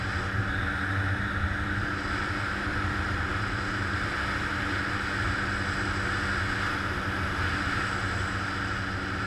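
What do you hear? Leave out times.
Yamaha jet ski's engine running steadily at cruising speed, with water rushing past the hull.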